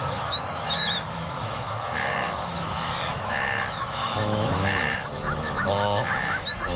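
Wildebeest calling: three short, nasal, honking calls in the second half, the contact calls by which a calf and its mother find each other. Birds twitter in the background.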